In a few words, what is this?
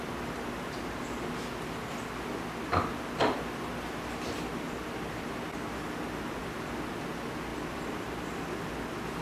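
plastic injector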